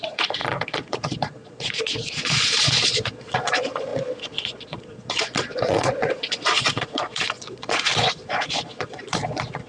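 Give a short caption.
Sheets of origami paper being folded and creased by hand on a tabletop: faint crinkling and rustling, with many light taps and scrapes of paper against the table.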